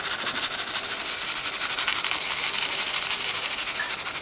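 A person blowing a steady stream of breath across a plate of dried light sand, a continuous breathy hiss. This is the gold-panning step that blows the light sand away from the gold.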